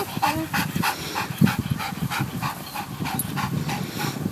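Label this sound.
dog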